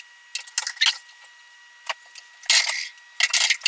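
Hard plastic clicks and knocks from PVC pipe fittings being handled and pushed together on a workbench. They come scattered, with one sharper knock a little past the middle and a quick cluster of clicks near the end.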